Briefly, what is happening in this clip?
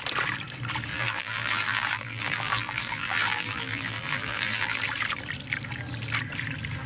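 A dry, gritty sand-cement chunk crunching and crumbling in the hands, its grit and powder pouring and trickling down into water in a basin, over a steady low hum.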